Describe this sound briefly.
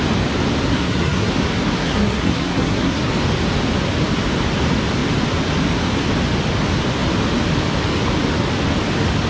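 River rapids: white water rushing steadily over a low rock ledge and churning between rocks, a deep, even rush.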